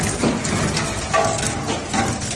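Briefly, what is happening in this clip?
Twin-shaft scrap metal shredder running, its interlocking hooked cutter discs grinding and chopping lathe turnings and metal wire strips with a dense, continuous rattling and crunching.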